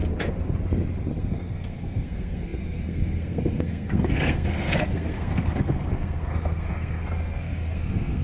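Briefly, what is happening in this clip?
A heavy vehicle's engine running with a steady low hum, under wind buffeting the microphone.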